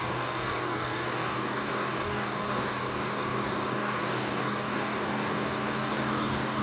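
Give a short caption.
1968 Pontiac GTO's V8 running steadily at cruising speed, heard from inside the cabin with road noise. The engine note holds a constant pitch.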